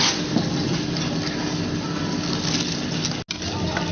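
Dry breadcrumbs crunching and rustling as a tofu croquette is rolled and pressed in them, with steady grainy noise throughout; the sound drops out for an instant about three and a half seconds in.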